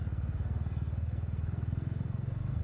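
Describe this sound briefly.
Motorcycle engine running while riding in traffic, its note rising and falling with speed, under road and wind noise.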